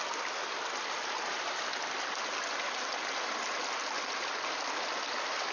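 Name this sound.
river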